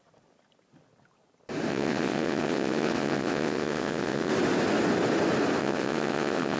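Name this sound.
ocean surf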